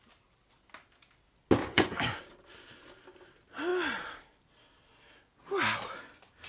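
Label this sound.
amplifier thud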